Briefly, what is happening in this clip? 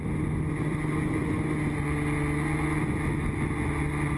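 Quadcopter's electric motors and propellers buzzing in flight, heard from its onboard camera.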